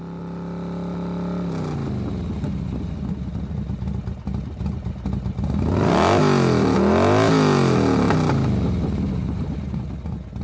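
Motorcycle engine fading in and running steadily, then revved up and down several times about five and a half to eight and a half seconds in, the loudest part, before dying away.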